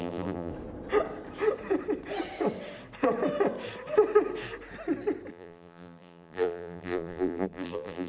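Hearty laughter in irregular bouts of chuckles. It eases off past the middle and flares up again a little later.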